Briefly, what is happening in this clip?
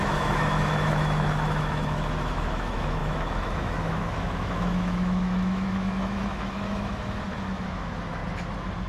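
Automated side-loader garbage truck driving past.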